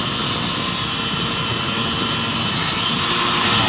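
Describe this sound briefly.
Angle grinder running with its disc cutting through the steel chain tensioner of a Razor MX650 electric dirt bike.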